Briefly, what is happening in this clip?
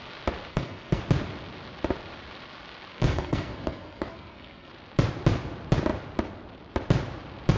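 Aerial firework shells bursting one after another.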